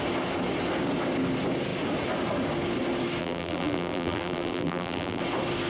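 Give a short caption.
Heavy industrial plant machinery running: a steady, loud mechanical din with a constant hum through it.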